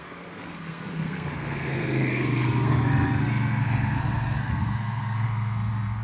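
A passing engine: a low, even hum that swells to its loudest about three seconds in and then slowly fades, its pitch sinking slightly as it goes by.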